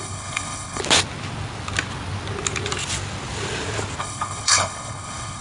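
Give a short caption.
Sharp clicks from a Canon EOS M100 camera body being handled while its pop-up flash is pushed down.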